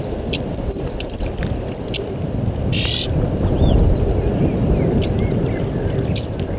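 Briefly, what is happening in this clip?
Outdoor bush ambience: rapid, irregular high-pitched clicking chirps of insects mixed with short arching bird chirps.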